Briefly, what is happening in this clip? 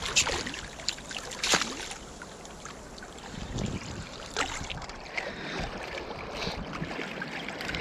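Water splashing and sloshing as swim fins kick at the surface beside an inner-tube float, in irregular surges, with wind buffeting the microphone.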